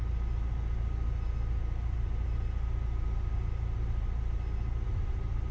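Steady cabin noise of an intercity coach cruising on the highway, heard from the driver's seat: a constant deep rumble of engine and tyres with no change in pace.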